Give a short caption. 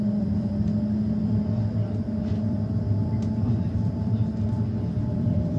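Tram in motion, heard from inside the passenger car: a steady low running rumble with a constant hum of a few held tones, and a few light clicks.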